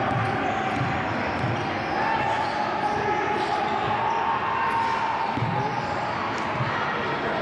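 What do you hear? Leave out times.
Live sound of an indoor basketball game: a basketball bouncing on the hardwood court in repeated sharp knocks, over a steady mix of players' and onlookers' voices echoing around the gym.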